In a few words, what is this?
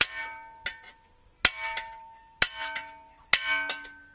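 hammer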